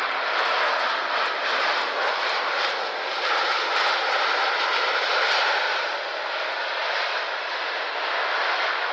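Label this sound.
jet airliner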